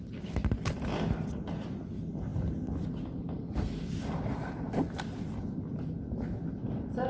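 Sharp clicks and knocks from a phone being handled and set in place, loudest about half a second in, then scattered soft knocks and footsteps on a wooden stage floor over a low room hum. A man's voice starts near the end.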